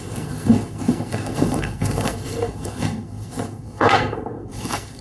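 Cardboard boxes and plastic wrapping being handled during unpacking: rustling and small knocks, with one sharp, loud knock about three and a half seconds in as a small cardboard box is opened.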